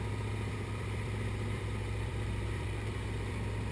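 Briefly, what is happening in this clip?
Antonov An-2's nine-cylinder ASh-62 radial engine running steadily, heard from inside the cockpit.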